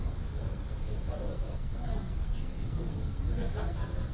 臺南公園, Tainan City - in the Park
Old man chatting, Distant child game area
Tainan City, Taiwan, 18 February, ~17:00